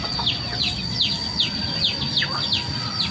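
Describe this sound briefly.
Rapid high-pitched chirping.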